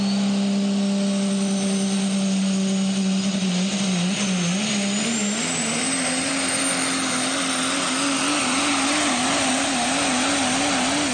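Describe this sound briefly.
Turbocharged diesel engine of a Dodge Ram pulling truck running hard under load.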